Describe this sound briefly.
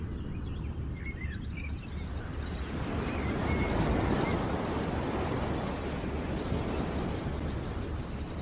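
Outdoor nature ambience.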